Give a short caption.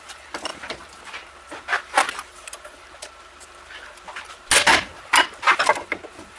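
Sharp clicks and knocks of hand tools and metal parts on a Delco-Remy field-coil frame held in a vise.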